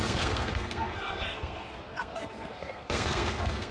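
Fireworks going off in a display: two loud blasts about three seconds apart, each followed by a low rumble that dies away over about a second, with crowd voices in between.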